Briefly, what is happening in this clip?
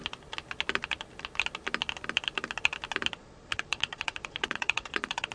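Continuous fast typing on a mechanical keyboard fitted with hand-lubed Duhuk Lumia Matcha V4 Pro linear switches, a steady stream of thocky keystrokes.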